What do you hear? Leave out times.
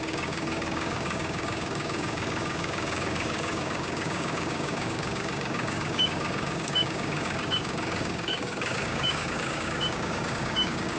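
Engine sound of a DIY model two-wheel tractor running steadily.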